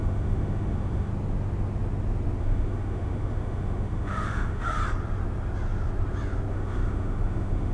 Montreal: Concordia University, Loyola (crows) - Concordia University, Loyola (crows)
equipment used: Microtrack II
Squawk!
QC, Canada